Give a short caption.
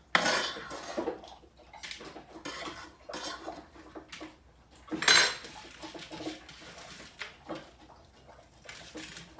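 Siberian husky eating from a stainless steel bowl set in a raised feeder stand.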